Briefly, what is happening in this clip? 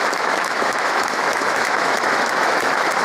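Large audience applauding: many hands clapping together in a steady, even wash of claps.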